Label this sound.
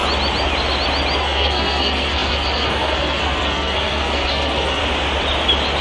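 wind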